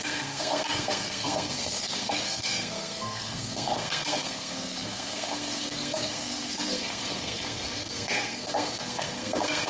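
Sliced onions sizzling in hot oil and ghee in an aluminium pressure cooker as they sauté, stirred with a metal spatula that scrapes and taps against the pan every second or two.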